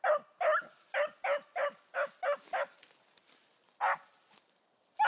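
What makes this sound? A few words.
beagle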